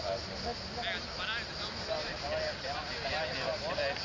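Indistinct men's voices talking at a low level over a steady high-pitched hiss, with two short high chirps about a second in.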